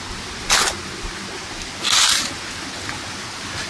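Two brief rustling scuffs of movement and handling as the phone is carried among rocks and foliage, the second slightly longer, over a faint steady hiss.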